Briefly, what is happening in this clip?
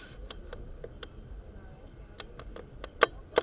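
A string of sharp, irregular clicks over a low background.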